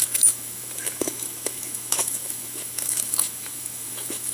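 Eating sounds: scattered small clicks and taps of a fork on a glazed ceramic plate of chicken and rice, with soft chewing, and one sharper click about half a second in. A faint steady low hum runs underneath.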